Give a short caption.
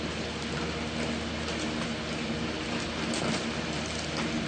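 Alaskan Klee Kai puppies playing in a pen: scattered light clicks, rustles and knocks over a steady hum.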